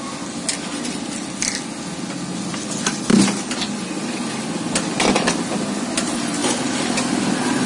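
Small clicks and taps from handling thin enamelled copper winding wire: drawing it off a spool and threading it through an empty marker-pen barrel. One sharper click comes about three seconds in, over a steady low hum.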